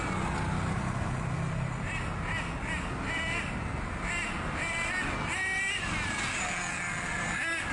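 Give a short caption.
A radio-controlled model car's motor, whining up in pitch several times as it accelerates, over steady street traffic noise.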